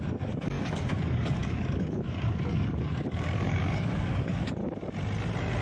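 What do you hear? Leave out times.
Diesel engine of a Sonalika DI 750 III tractor running steadily as it pulls a trolley loaded with soil over a dirt track.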